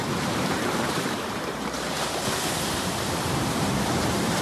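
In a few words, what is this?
ocean waves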